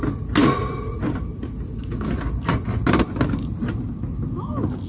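Thin metal parts of a small folding camp grill clinking and knocking together as it is fitted together, a handful of sharp knocks, the loudest under half a second in with a brief metallic ring after it.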